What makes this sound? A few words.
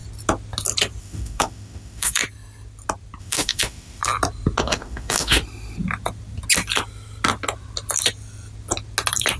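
plastic tray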